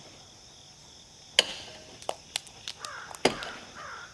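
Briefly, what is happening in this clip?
Shovels digging by hand into hard, rocky clay.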